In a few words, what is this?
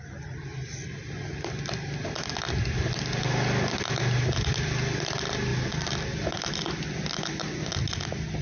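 chewing rice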